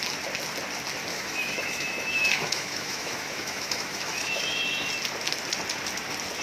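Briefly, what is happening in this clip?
Heavy rain falling steadily, a dense hiss with individual drops ticking.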